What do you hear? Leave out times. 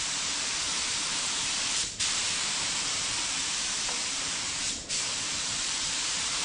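Compressed air hissing steadily from a gravity-feed paint spray gun spraying paint in long passes.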